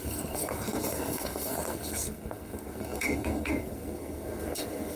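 A metal spoon stirring boiling jaggery syrup in a steel pot, clinking against the pot several times over the steady bubbling of the syrup.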